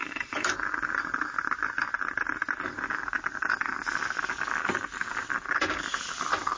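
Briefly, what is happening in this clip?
Stainless-steel stovetop moka pot on a gas burner, sputtering and gurgling with scattered sharp pops as the boiling water forces coffee up into the top chamber.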